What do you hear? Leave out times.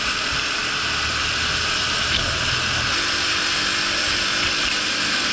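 Honda Super Cub 50 moped's single-cylinder four-stroke engine running under way, heard from an onboard camera, its low note stepping to a new pitch a few times, under a steady rush of wind and road hiss.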